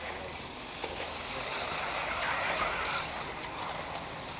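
Electric 1/8-scale RC off-road buggies running on a dirt track, a broad rush of tyres and motors that swells about two to three seconds in and then eases.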